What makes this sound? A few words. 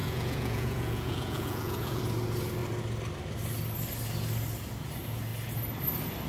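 freight train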